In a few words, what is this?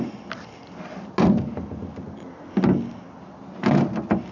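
plastic handling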